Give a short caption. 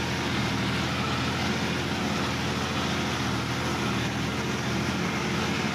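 Sonalika DI-50 RX tractor's diesel engine running steadily under way, heard from the driver's seat, an even drone throughout.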